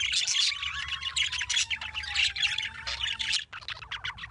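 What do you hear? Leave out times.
English budgerigars chirping and chattering in short, irregular calls and squawks.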